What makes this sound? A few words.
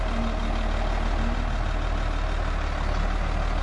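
dump truck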